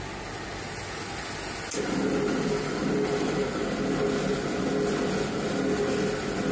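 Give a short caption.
Wave soldering machine running with a steady mechanical hum.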